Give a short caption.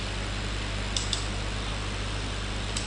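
Computer mouse clicking.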